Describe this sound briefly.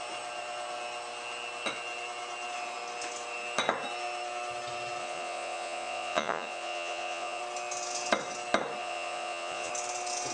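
Eggs being tapped against the rim of a small bowl to crack them.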